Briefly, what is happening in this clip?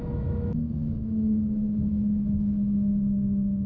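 Inside a moving tram: the low rumble of the car running on its rails.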